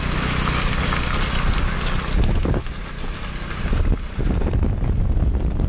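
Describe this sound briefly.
Steady engine drone of a moving vehicle.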